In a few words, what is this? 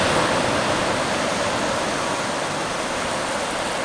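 surf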